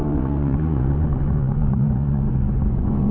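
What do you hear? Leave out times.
Yamaha R1 inline-four heard from on the bike at race pace, over wind rush.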